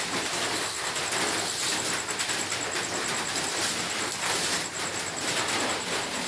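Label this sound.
background noise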